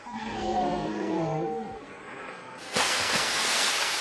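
A growling creature roar lasting under two seconds and dropping in pitch at the end. From about three seconds in there is a steady rushing hiss.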